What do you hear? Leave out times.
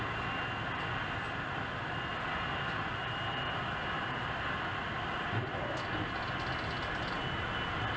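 ÖBB class 4124 electric multiple unit running along the line, heard from the driver's cab: a steady rumble of the train in motion.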